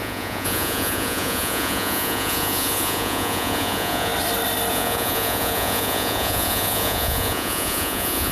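Electric motor running steadily, spinning a wooden bead in a drill chuck while sandpaper is held against it: a steady whine with a sanding hiss that gets louder about half a second in.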